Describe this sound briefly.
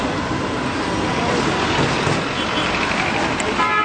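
Street traffic noise.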